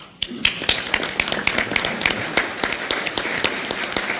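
Audience applauding, the clapping starting about half a second in and going on steadily.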